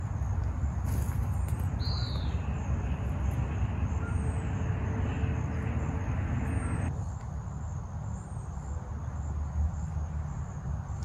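Footsteps and rustling through leafy undergrowth over a steady low rumble, the rustling stopping abruptly about seven seconds in. Small birds give short chirps now and then.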